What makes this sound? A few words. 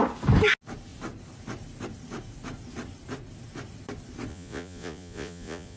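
printer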